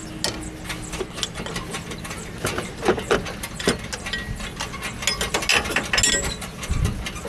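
Metal clicks and clinks of a socket wrench working the bolts on a truck's power steering box, with a run of louder, quicker clicks about five and a half seconds in.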